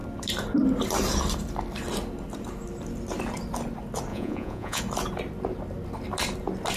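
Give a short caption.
Close-miked eating: biting meat off a leg bone and chewing it, with many sharp wet mouth clicks and smacks.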